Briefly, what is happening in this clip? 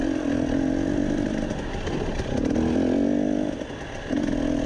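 Husqvarna TE250i two-stroke dirt bike engine revving up and down under constant throttle changes on rocky single track. The pitch rises and falls repeatedly.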